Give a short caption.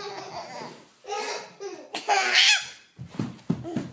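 A toddler laughing in repeated belly-laugh bursts with short breaths between them.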